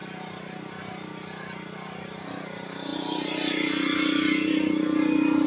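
Small gasoline engine of a pressure washer running steadily, growing louder about three seconds in.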